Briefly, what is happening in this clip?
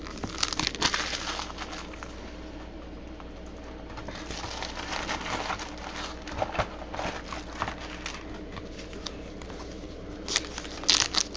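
Trading-card pack wrappers crinkling and tearing as packs are opened and handled by hand.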